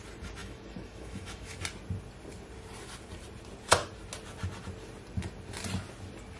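Kitchen knife cutting lengthwise through a cucumber on a wooden cutting board: quiet scraping and rustling of the blade and hand on the skin, with a few light clicks and one sharp tap about three and a half seconds in.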